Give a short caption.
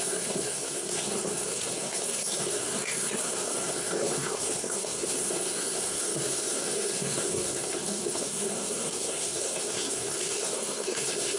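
Kitchen faucet running into a porcelain sink while a sponge, gloves and a cloth are rinsed and wrung under the stream. There is a steady splashing hiss.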